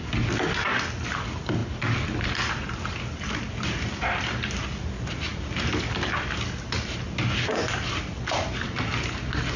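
Blue glue-and-liquid-starch slime being kneaded by hand in a bowl: irregular soft squishes and small clicks.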